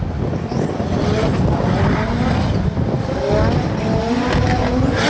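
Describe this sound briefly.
Nissan S13 drift cars sliding with their tyres squealing, the engine note rising and falling over and over as the throttle is worked through the drifts.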